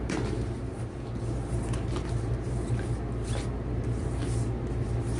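Pages of a picture book being handled and turned: a soft paper rustle with a few sharp taps, the loudest a little under half a second in and another about three and a half seconds in.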